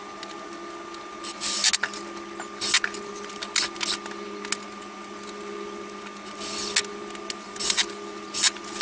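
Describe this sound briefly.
Sharp metallic clicks and clinks of steel door hinges and screws being handled, with a few short bursts of a cordless Ryobi driver driving hinge screws into OSB. A steady hum sits underneath.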